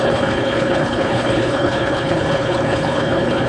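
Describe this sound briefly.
Petrol pump dispenser humming steadily as it pumps fuel into a car.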